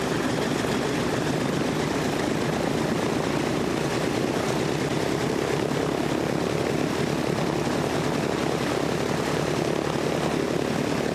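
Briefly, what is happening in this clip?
Grumman TBM-3E Avenger's Wright R-2600 fourteen-cylinder radial engine idling steadily, with its propeller turning slowly.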